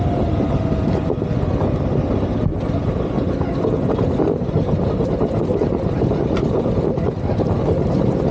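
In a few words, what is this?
UTV engine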